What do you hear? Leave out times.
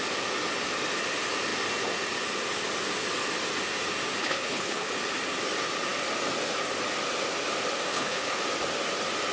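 Hand-held hair dryer running steadily, a constant rushing blow with a faint steady whine in it.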